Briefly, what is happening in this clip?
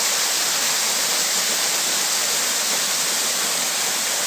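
Ornamental waterfalls pouring down a rock wall into a pond: a steady, even rush and hiss of falling water.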